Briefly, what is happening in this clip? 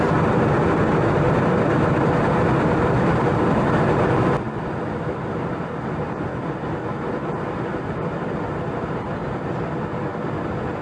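Steady cabin noise inside an Airbus A320 in its climb, engine and airflow noise heard at a window seat.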